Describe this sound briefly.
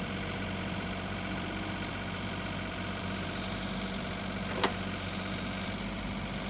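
John Deere 35D mini excavator's three-cylinder diesel engine idling steadily.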